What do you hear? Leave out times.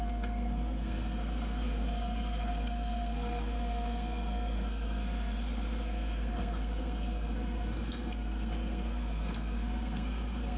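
Tata Hitachi ZAXIS 140 hydraulic excavator's diesel engine running steadily under working load as the machine swings, digs and loads a tipper truck, with a few short knocks from the bucket and digging.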